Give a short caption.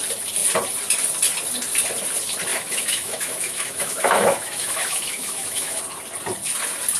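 Dishes and cutlery clinking and clattering as they are washed at a kitchen sink.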